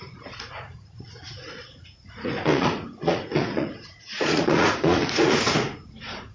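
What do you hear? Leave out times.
Handwoven mix-paat silk-blend cloth rustling and flapping as it is unfolded and shaken out, in several short bursts.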